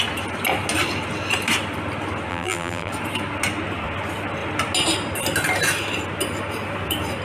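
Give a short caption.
A metal spoon stirring rice and vegetables in a wet cooking pot, with irregular sharp clinks and knocks against the pot's sides over a steady low hum.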